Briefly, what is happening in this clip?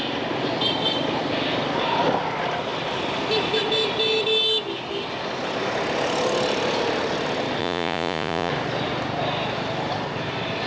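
Dense city street traffic, mostly motorbikes with some cars, running steadily. Horns toot several times.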